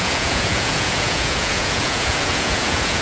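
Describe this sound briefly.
Steady rush of stream water pouring over a low concrete weir and running across its apron.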